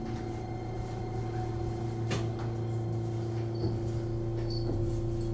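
Keihan commuter train heard from the driver's cab: a steady electrical hum with a few sharp clicks, one about two and a half seconds in, as the train comes in to its terminus.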